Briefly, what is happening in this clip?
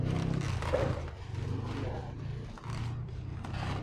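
Plastic cling film pulled off a roll and wrapped around a polystyrene food tray.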